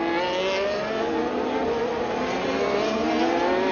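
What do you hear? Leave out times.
Formula 1 cars' turbocharged V6 engines passing one after another, several at once, each note climbing and dropping in pitch as they accelerate and shift gears.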